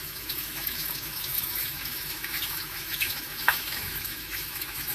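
Cold tap water running into a plastic colander of glass noodles in a sink, with a hand swishing the noodles through the stream to rinse them; a short tick about two-thirds of the way in.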